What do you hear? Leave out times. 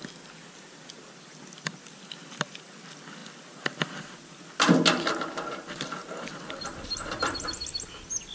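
Handling noise as a largemouth bass is unhooked: scattered clicks and rustling.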